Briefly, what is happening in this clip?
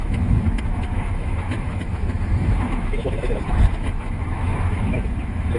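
Double-decker bus and surrounding car traffic moving slowly, heard from the bus's upper deck: an uneven low rumble of engines and tyres that rises and falls in loudness.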